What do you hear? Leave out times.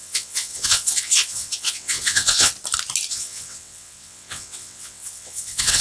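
Dry soap crunching and crackling as it is cut and crushed: irregular crisp crackles with a few louder snaps among them.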